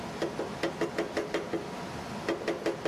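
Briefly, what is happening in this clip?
A metal utensil tapping rapidly against a copper saucepan, each tap ringing briefly.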